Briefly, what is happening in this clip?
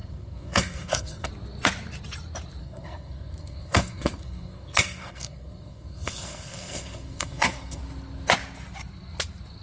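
A blade chopping down onto wood.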